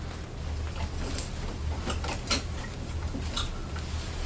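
Clothes being handled: scattered light clicks and soft rustling, about half a dozen small clicks over a steady low hum.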